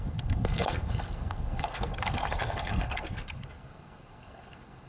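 Wind buffeting the microphone, with a sharp splash about a second in and a second or so of splashing and spattering water as a rainbow trout is let go over the side of a kayak; the sound then drops to a faint hiss.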